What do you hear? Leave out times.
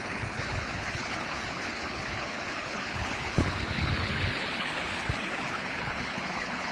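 Small stream tumbling over rocks in a little cascade: a steady rushing of water.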